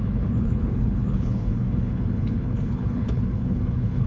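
Steady low road and engine rumble of a moving car, heard from inside its cabin.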